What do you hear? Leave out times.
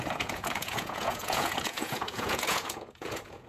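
Clear plastic blister packaging crinkling and crackling as it is handled, with runs of quick clicks and snaps.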